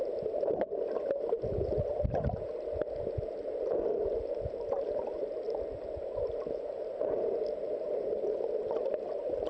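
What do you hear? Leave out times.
Muffled underwater noise through a camera's waterproof housing: a steady mid-pitched hiss with irregular low thumps of water moving against the housing.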